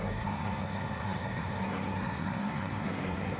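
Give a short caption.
Leyland 245 tractor's three-cylinder diesel engine idling steadily, heard up close at the engine, running after an engine repair.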